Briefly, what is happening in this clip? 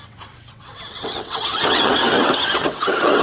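Scale RC crawler (HPI Venture FJ Cruiser on Super Swamper tires) driving through muddy water.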